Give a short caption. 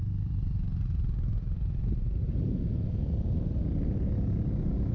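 A motorcycle engine running steadily as the bike rides along, heard from a camera mounted on the motorcycle itself, the sound heavy and low.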